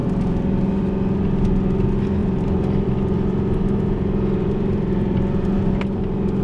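Car engine running steadily as the car drives slowly through snow across a field, heard from inside the cabin as an even drone. A couple of light clicks near the end.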